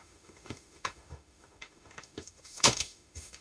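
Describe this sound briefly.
Irregular small clicks, taps and rustles of handling, with three louder rustles spread through.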